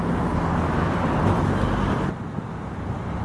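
Loud outdoor background noise with a low rumble, typical of traffic or wind on the microphone, that drops off abruptly a little over halfway through; a man starts speaking near the end.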